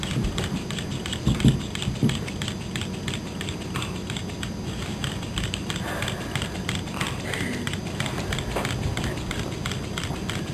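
Small solar-powered robot's motor and propeller turning it on its pin stand, a rapid, irregular clicking throughout, with a couple of soft knocks about one and a half seconds in.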